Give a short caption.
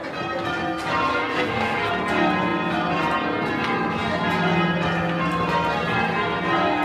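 A ring of eight church bells, tenor 22 cwt in E flat, being rung in full-circle change ringing: a continuous, even sequence of overlapping bell strikes, with the deep tenor sounding in each change.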